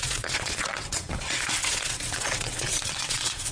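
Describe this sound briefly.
Blue-dyed gym chalk crushed and crumbled between bare hands: a dense, uneven run of powdery crunching packed with sharp little crackles as blocks and chunks break apart.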